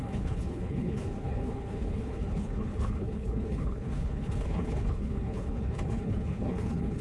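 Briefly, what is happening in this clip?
Inside a moving bus.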